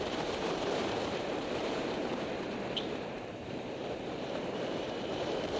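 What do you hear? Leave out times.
Wind rushing over the microphone of a Honda CBF600 motorcycle on the move, with a faint low hum from its inline-four engine underneath.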